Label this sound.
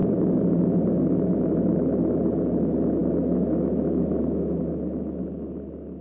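ambient drone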